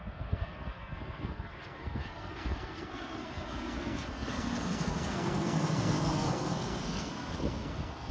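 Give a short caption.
Jet engines of an easyJet Airbus A320-family airliner on final approach, passing low overhead.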